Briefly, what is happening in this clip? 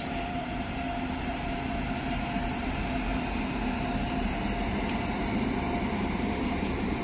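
Electric container freight train hauled by a WAG-9HC locomotive rolling past: a steady rumble of wheels on rail that grows slightly louder as the container wagons pass, with a faint steady whine and a few light clicks.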